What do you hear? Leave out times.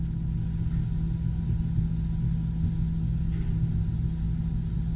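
Steady low mechanical hum inside an enclosed Ferris wheel gondola, with a constant low tone and a faint higher whine that stay level throughout.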